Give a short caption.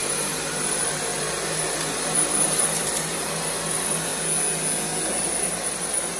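Dyson Cyclone V10 cordless stick vacuum running steadily while its motorised cleaner head is pushed over carpet: a steady motor whine with a thin high tone above it.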